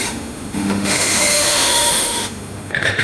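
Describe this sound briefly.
Bandsaw cutting through a bamboo pole.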